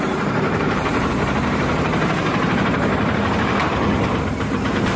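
A motor running steadily: a low, even hum under a constant rushing noise, with one sharp click about four seconds in.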